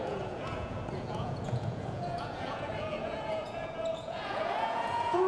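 Basketball dribbled on a hardwood gym floor during play, amid players' and spectators' voices echoing in a large hall, with a louder call or shout near the end.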